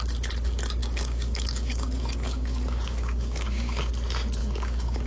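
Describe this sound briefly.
A Boston Terrier mother licking and mouthing her newborn puppy to clean it after birth.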